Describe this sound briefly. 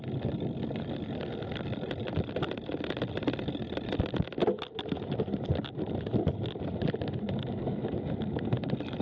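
Wind rushing over the microphone, with constant rattling and knocking from a cyclocross bike being ridden over rough, bumpy ground.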